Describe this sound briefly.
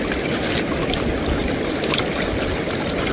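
Shallow river running steadily over stones.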